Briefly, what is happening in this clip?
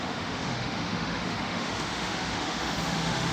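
Road traffic at a busy roundabout: cars and a lorry passing, with a steady wash of engine and tyre noise. A low engine hum swells and rises a few times as vehicles go by.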